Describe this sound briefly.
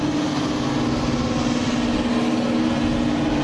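Car engines running nearby.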